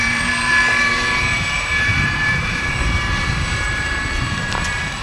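Electric motor and propeller of a radio-controlled model airplane in flight, a steady whine with several fixed pitches. The motor makes the fuselage resonate, which makes it noisy. Wind rumbles on the microphone underneath.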